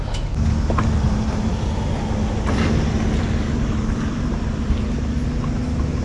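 A vehicle engine running steadily at an even pitch, starting about half a second in and cutting off suddenly at the end, with a few light clicks just before it starts.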